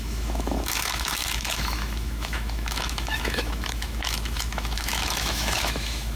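Hands handling and pressing thin slices of Black Forest deli ham over a roast in a glass baking dish: irregular crinkling and rustling, loudest about a second in, over a low steady hum.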